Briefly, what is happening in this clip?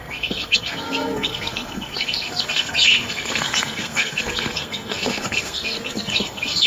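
A brood of newly hatched chicks peeping non-stop, many short high peeps overlapping, with a few louder ones standing out now and then.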